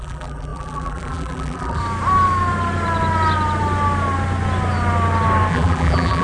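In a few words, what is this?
siren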